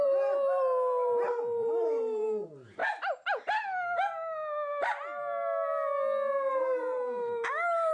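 A small Yorkie-poodle mix and a Basset hound howling: long drawn-out howls that slide slowly down in pitch, starting afresh about every two to three seconds, with shorter wavering yelps and bays underneath.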